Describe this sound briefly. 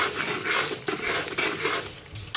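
A metal spatula stirring liquid gravy in a metal wok, knocking and scraping against the pan.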